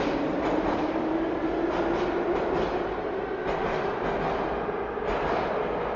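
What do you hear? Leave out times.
Metro train pulling out of the station: the motors' whine climbs slowly in pitch as it gathers speed, with a run of clicks and clatter from the wheels.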